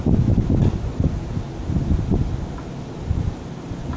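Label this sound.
handling noise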